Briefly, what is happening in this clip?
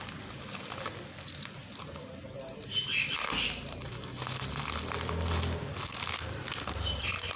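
Plastic bubble wrap crinkling and crackling as it is handled and pulled open around a bottle.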